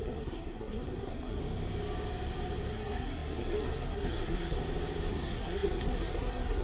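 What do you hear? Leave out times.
KiHa 183 series diesel railcar's DML30HSI V12 engine idling, heard from inside the car's vestibule.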